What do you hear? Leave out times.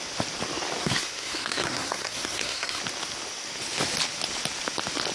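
Dry grass and brush rustling and crackling as people move and work in it, dotted with many irregular sharp clicks and snaps while a moose carcass is handled and skinned.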